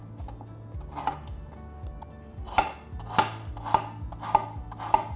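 Chef's knife chopping an apple into small pieces on a cutting board: one cut about a second in, then five evenly spaced strokes a little under two a second.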